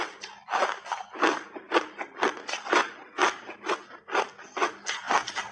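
Refrozen crushed ice being chewed, crunching in a steady run of about two sharp crunches a second.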